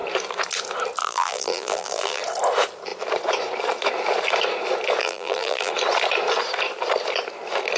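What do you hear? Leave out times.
Close-up chewing of cheesy grilled chicken: wet mouth smacks and crunching bites in a rapid, continuous stream of clicks, very close to the microphone.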